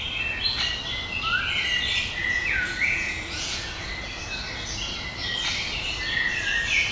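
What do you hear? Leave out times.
Many songbirds singing over one another in a dense, continuous chorus of short chirps and phrases.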